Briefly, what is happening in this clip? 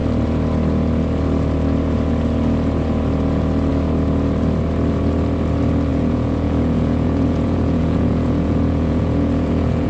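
Small petrol outboard motor running at a steady, unchanging speed, pushing an inflatable boat along.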